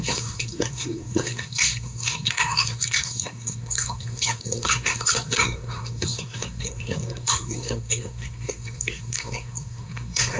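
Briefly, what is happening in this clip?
A man chewing and eating close to the microphone: wet mouth sounds with many irregular sharp clicks and smacks, over a low steady hum.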